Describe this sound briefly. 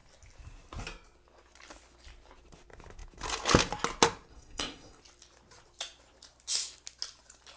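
Close-miked chewing and mouth sounds of a person eating fried liver and mashed potatoes, with short clicks and scrapes of a fork on the plate.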